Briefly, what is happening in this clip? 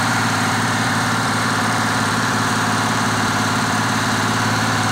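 Detroit Diesel 6V92TA two-stroke V6 diesel of a 1988 MCI Classic coach held at raised revs.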